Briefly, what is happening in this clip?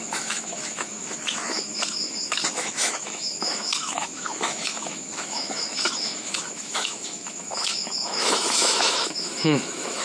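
Close-up eating sounds from rice eaten by hand: wet chewing and lip smacks, with small clicks and rustles of fingers in a styrofoam box. Behind them, insects chirp without a break.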